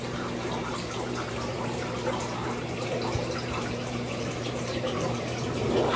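Planted aquarium's water circulation: a constant light trickling and dripping over a steady low hum, like a running filter or pump. The trickling swells briefly about five and a half seconds in.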